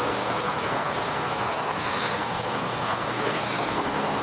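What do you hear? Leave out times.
Steady high-pitched insect chorus, the continuous trill of crickets or cicadas in the trackside vegetation.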